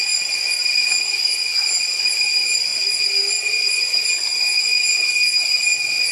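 Cicadas droning in a steady, unbroken high-pitched whine.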